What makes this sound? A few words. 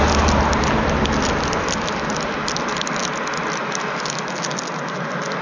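traffic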